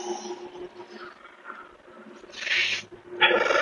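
A man breathing hard through glute bridges with a cloth slide, with two loud, hissing exhales in the second half, over a faint steady hum.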